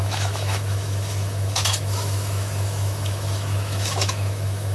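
A few light plastic clicks and taps from a clamp meter and its cardboard box being handled, the sharpest about two seconds in, over a steady low hum.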